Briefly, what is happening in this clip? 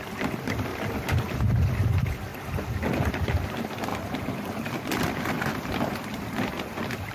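Clear plastic fish bags crinkling and water sloshing as the bags are opened and tipped at the surface of a koi pond to release the fish, over a steady trickle of pond water.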